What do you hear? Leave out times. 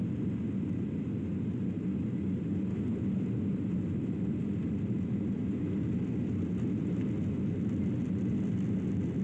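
Steady, loud cabin noise of a Boeing 737-800 jet airliner on its landing approach with the flaps extended: the rush of engines and airflow heard from a window seat.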